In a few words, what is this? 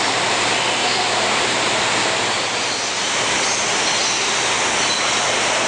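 aviary ambience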